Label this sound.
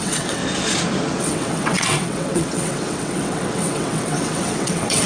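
sewing machine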